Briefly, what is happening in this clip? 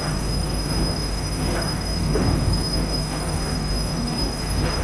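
Steady hiss and low electrical hum of a noisy recording chain, with a few faint short sounds scattered through it.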